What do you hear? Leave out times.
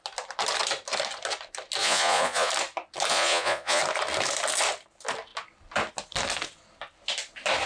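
Plastic packaging bag being slit with a utility knife and opened by hand, crinkling and rustling in irregular bursts.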